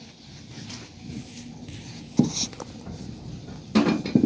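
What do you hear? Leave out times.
Thin wooden rolling pin knocking and rolling over dough on a floured cloth, with hands patting and shaping dough balls.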